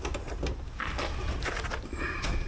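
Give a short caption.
Scattered small clicks and taps of plastic and a T20 Torx screwdriver as a tail-light mounting frame is pushed into a motorhome's rear panel and screwed in, over a low steady rumble.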